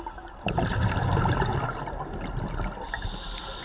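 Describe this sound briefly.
Scuba diver breathing through a regulator underwater: a hiss on each inhale.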